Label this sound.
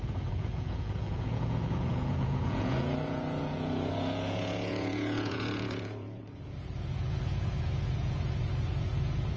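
race truck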